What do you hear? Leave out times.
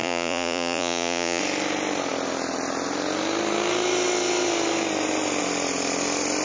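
Small engine driving a rice threshing machine, running steadily under load.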